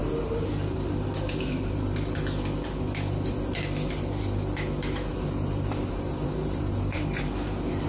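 A metal spoon tapping and scraping against a small plastic cup and the plastic bowl of a mini chopper: a handful of sharp, irregular clicks over a steady low hum.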